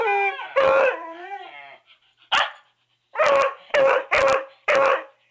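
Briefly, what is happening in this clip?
Beagle–bluetick hound mix howling: a series of long drawn-out howls, each sliding slightly down in pitch, with short yelps between them.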